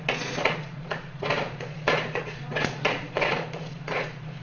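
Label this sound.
spatula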